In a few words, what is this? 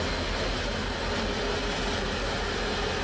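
diesel locomotive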